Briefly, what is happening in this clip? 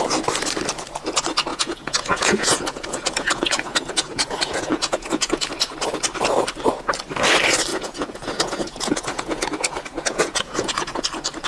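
Close-up mukbang eating sounds: chewing and crunching food, with scattered sharp clicks and scrapes, a few of them louder.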